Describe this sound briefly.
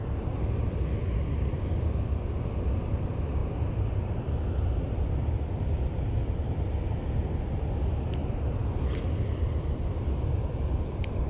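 Steady low rumble of water rushing out of the dam into the spillway tailwater.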